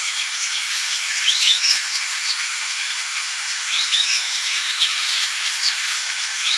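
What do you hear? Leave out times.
Wetland ambience: a steady insect hiss with many short, high bird chirps and whistles scattered throughout, coming in little clusters.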